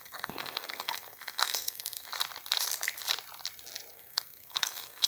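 Foil wrapper of a Pokémon TCG booster pack crinkling and tearing as it is opened by hand, an irregular run of crackles and sharp rustles.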